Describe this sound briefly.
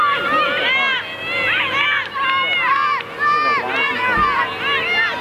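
Many overlapping high-pitched voices of field hockey players and spectators calling out and cheering at once, no single voice standing out, with a faint steady tone underneath.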